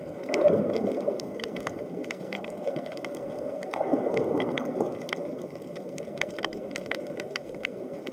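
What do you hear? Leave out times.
Underwater sound through an action camera's waterproof housing: a dense crackle of fine clicks over a muffled wash of water.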